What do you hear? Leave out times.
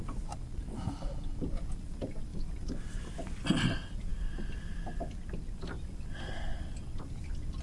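Water lapping and dripping at a small fishing boat over a steady low rumble, with scattered small clicks and knocks.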